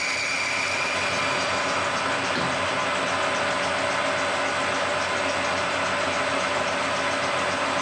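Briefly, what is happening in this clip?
Metal lathe running while a cutting tool works brass bar stock.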